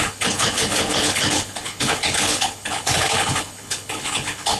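Computer keyboard being typed on: a faint, irregular run of key clicks with brief pauses between bursts.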